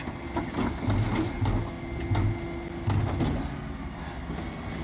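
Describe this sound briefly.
Dennis Elite 6 refuse truck at work on its Terberg OmniDe rear bin lift: plastic wheelie bins knock and clatter against the lift.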